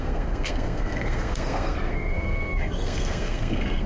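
Seagulls calling over the water: thin drawn-out cries, one held steady and then dropping away in the middle, over a steady low rumble, with two sharp clicks in the first two seconds.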